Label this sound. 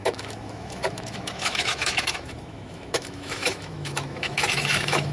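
locking pliers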